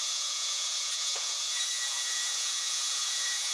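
Band saw ripping a wooden plank lengthwise, a loud steady hiss of the blade in the wood, with a faint high whine joining about one and a half seconds in.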